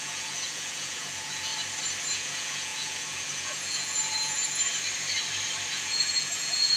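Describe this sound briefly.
Soap plodder machine running: its electric motor and screw drive make a steady hum with an even low pulse.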